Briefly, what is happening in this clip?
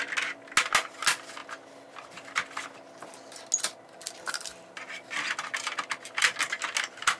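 Plastic filter covers being handled and fitted onto the rim of an 18-inch ring light: many sharp clicks, taps and light clatters with short rustles between them.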